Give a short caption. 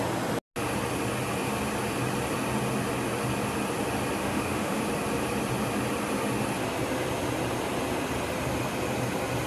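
Steady jet engine and airflow noise inside a Su-27 fighter's cockpit.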